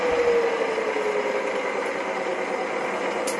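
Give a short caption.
Small metal lathe running.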